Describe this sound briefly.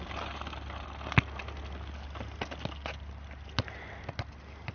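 Footballs being kicked and bouncing on asphalt.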